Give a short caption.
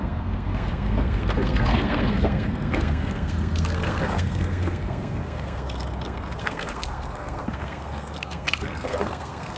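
Kayak paddle strokes in calm water: the blade dips and pulls through.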